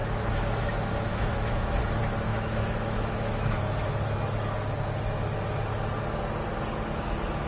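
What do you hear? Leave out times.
Volvo L60E wheel loader's diesel engine running steadily under load as the machine climbs and works the maize silage clamp, its low drone slowly fading as it moves up the heap.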